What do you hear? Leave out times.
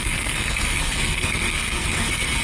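Motorcycle cruising at steady road speed: a constant engine drone mixed with the rush and buffeting of wind on the microphone.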